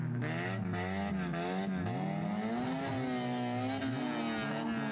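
Several banger racing cars' 2-litre engines revving hard together, their pitches rising and falling and overlapping as the cars accelerate and lift off.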